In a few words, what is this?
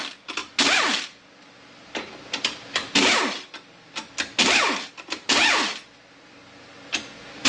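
power driver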